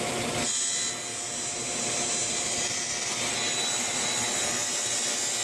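Table saw running steadily with a high whine as it cuts a mitered end on a board held at an angle in a compound-miter jig. The sound shifts slightly about a second in.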